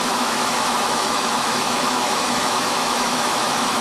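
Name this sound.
steam locomotive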